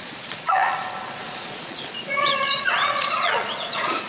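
Rabbit-hunting dogs baying: a sharp yelp about two thirds of a second in, then a longer held bay near the middle followed by a few shorter calls.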